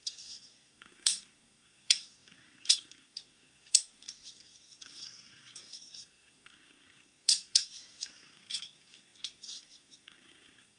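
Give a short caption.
Ratchet and torque wrench with a metal socket working the flex-plate bolts on the crankshaft hub: irregular sharp metallic clicks and clinks, some in quick runs of ratchet clicking, with the socket knocking against the bolts and plate.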